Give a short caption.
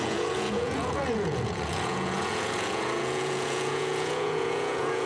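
Engines of several full-size demolition derby cars revving hard under load as the cars push against each other, their pitch repeatedly rising and falling.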